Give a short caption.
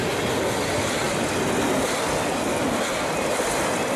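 Freight train locomotive's air horn sounds a short blast.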